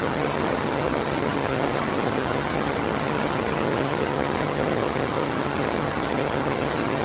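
Rapids of a fast mountain river rushing steadily, an even, unbroken wash of white water.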